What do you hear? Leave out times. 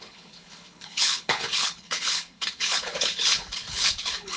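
Metal shovel blades scraping and scooping into sandy soil.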